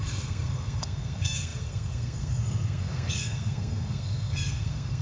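Short, high-pitched animal calls, about five of them, repeated every one to two seconds over a steady low hum.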